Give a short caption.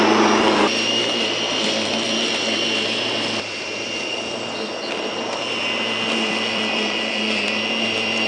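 Ozito electric lawn mower running at full speed, a steady motor whine and hum.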